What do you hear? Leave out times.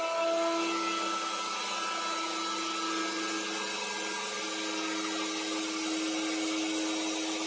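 Handheld electric router running steadily, its bit cutting a curved groove into a wooden board: a steady motor whine over the hiss of the cut.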